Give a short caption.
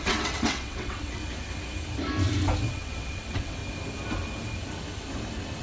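Soup simmering in a frying pan: a steady bubbling hiss with occasional sharp pops.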